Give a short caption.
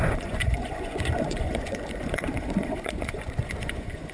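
Muffled underwater sound picked up by a GoPro in its waterproof housing.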